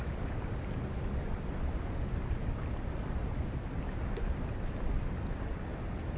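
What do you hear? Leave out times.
Steady rain falling, an even hiss that carries on without a break.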